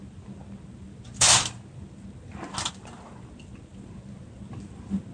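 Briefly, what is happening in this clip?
Aluminium foil crinkling in short, separate bursts as raw fish steaks are set down on it by hand.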